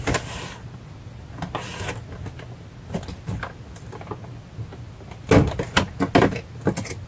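Cardboard doors of an advent calendar box being pried open and handled: scattered rustles and light clicks, with a couple of sharp snaps about two-thirds of the way through.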